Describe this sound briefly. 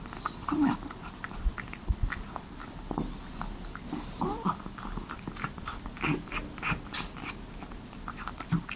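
A Persian cat chewing and smacking on pieces of pork from a plate: quiet, irregular wet clicks and bites.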